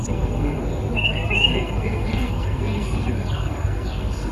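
Birds chirping, with a quick run of two or three notes about a second in and fainter falling calls after it, over a steady low background rumble.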